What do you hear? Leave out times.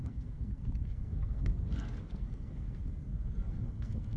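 Wind rumbling across the microphone, with scattered light clicks and knocks.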